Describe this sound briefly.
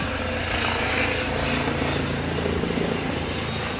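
Steady engine drone with a low hum under a wash of noise.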